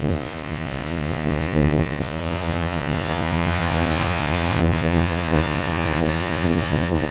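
Motor scooter running steadily on the move, its engine hum mixed with road noise.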